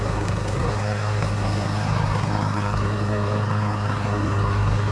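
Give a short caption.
Craftsman gas push mower running steadily under load as it cuts grass, its engine a constant hum.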